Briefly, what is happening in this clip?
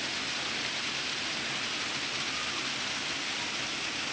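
Several small waterfalls cascading over moss-covered rock tiers: a steady, unbroken rush of falling water.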